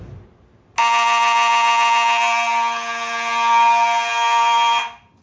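Fire alarm horns sounding steadily for about four seconds, then cutting off: the panel's audible walk test confirming the pull station has been activated.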